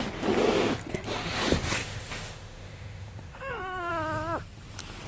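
A newborn Jindo puppy gives one thin whining cry about a second long. It starts high, slides down, then holds with a slight waver. Before it there is rustling close to the microphone.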